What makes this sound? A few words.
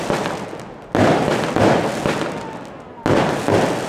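fireworks battery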